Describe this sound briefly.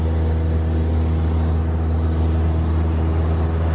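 Steady drone of a single-engine light aircraft's piston engine and propeller, heard inside the cockpit in cruise flight, with a deep, even hum and a few steady higher tones.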